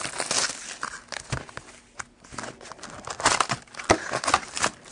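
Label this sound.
plastic wrapper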